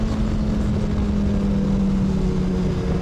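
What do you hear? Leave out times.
BMW S1000XR's inline-four engine running under way, its note rising under throttle and dropping back several times, with wind rush over the microphone.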